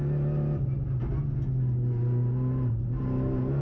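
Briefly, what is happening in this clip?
Renault Clio Rally5's 1.0-litre three-cylinder turbo engine, heard from inside the cabin at stage pace, revving hard. Its pitch climbs under acceleration and drops again and again at gear changes and braking.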